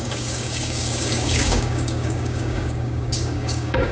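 Tap water running into a stainless-steel kitchen sink, shutting off a little before halfway through. Near the end come two sharp clacks.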